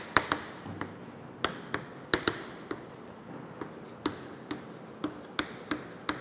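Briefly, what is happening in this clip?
Chalk clicking and tapping against a chalkboard with each stroke of handwriting.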